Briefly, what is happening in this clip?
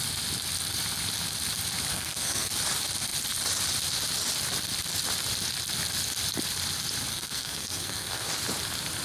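Diced chicken and onions sizzling in a frying pan over a wood fire.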